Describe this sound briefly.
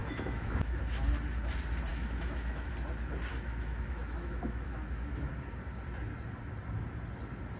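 Keio Line electric train heard from just behind the driver's cab: a steady low rumble of wheels and running gear as it pulls away and gathers speed.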